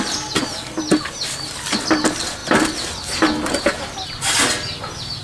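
Chickens clucking in short separate notes, with small birds chirping high above them. There is a brief rustling burst about four and a half seconds in.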